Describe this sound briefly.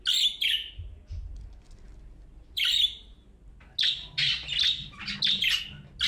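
Budgerigar chirping in quick runs of short, high calls, with brief pauses between the runs.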